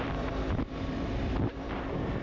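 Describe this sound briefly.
KTM 125 single-cylinder motorcycle engine running on the road, with wind rushing over the microphone.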